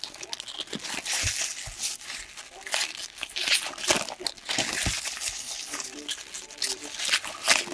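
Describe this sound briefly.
Foil trading-card pack wrappers being torn open and crumpled by hand: crinkling and crackling foil that comes in bursts, with brief lulls between packs.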